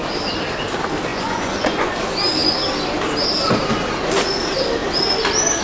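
Small birds chirping, short high calls that rise and fall, one or two a second. A few faint clicks sound among them, and a sharper knock comes a little past halfway.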